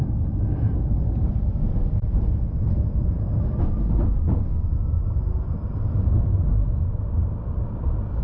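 A tram running along its rails, heard from inside at the rear: a steady low rumble of wheels on track, with a few sharp knocks about three and a half seconds in and a faint high whine.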